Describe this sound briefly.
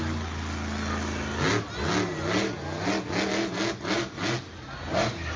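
Monster truck engine revving hard in repeated throttle blips.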